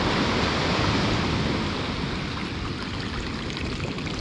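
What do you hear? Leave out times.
Ocean surf breaking and washing up the sand at the water's edge, a steady rushing that swells and eases slowly with the waves.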